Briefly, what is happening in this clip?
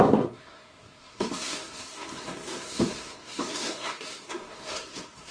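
Cardboard boxes scraping and rustling with irregular small knocks as a boxed studio monitor is slid up out of its outer carton.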